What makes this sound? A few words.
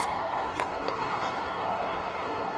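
cricket bat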